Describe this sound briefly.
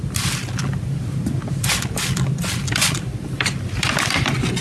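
Hand pump spray bottle squirted repeatedly, about a dozen short, faint hissing sprays, some in quick runs of two or three, over a low steady room hum.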